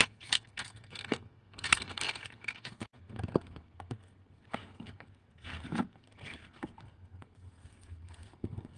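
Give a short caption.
Sheets of drawing paper and paper cutouts handled and rubbed by hand.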